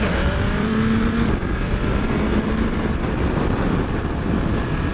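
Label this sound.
motorcycle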